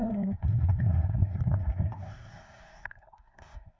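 A scuba diver breathing through a regulator underwater. A brief muffled voice sound at the start is followed by a low rumble of exhaled bubbles for about a second and a half, then a short hiss of inhalation through the regulator, with a briefer hiss near the end.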